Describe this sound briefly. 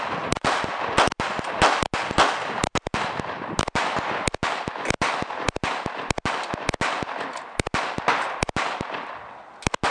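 Rapid handgun fire from several shooters at once, dozens of overlapping shots in quick strings.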